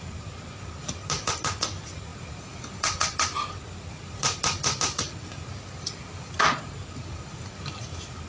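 Hard plastic toy rhinoceros figure clicking and tapping against a plastic tray as it is handled, in quick groups of three to five sharp clicks, with one louder knock about six and a half seconds in as it is set down.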